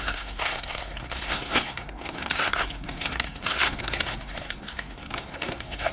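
Plastic wrapper of a Topps Update baseball card pack crinkling and tearing as it is ripped open by hand, a dense run of crackles that dies away near the end.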